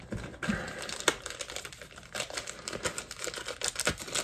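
Small toy packaging crinkling and clicking as it is handled and opened. Faint, irregular crinkles and small clicks, coming thicker in the second half.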